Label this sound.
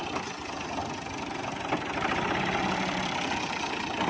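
tractor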